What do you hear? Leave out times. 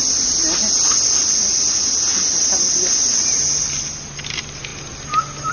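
Forest insect chorus.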